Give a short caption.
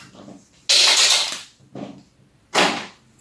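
Plastic packaging being handled and torn open in a few short, sudden rustling bursts.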